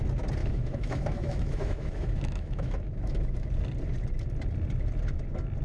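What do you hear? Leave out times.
Cavalier driven hard on a loose gravel rallycross course, heard from inside the cabin: a constant low rumble of engine and tyres on gravel, with stones pelting the underside and wheel wells as a steady stream of clicks and crackles.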